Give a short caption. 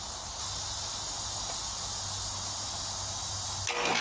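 Steady insect chirring.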